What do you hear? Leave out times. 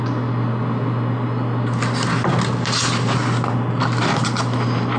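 Paper photobook pages being handled and turned: soft page rustles and one light tap over a steady low hum.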